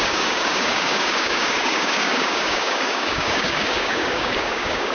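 Fast-flowing river water rushing steadily around a wading angler.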